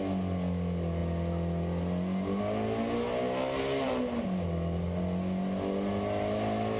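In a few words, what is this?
car engine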